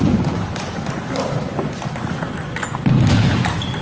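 Celluloid-type table tennis ball clicking off the bats and table as a point is served and rallied, with a loud thump about three seconds in.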